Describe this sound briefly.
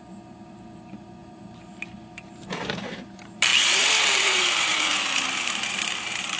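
Corded angle grinder cutting PVC pipe.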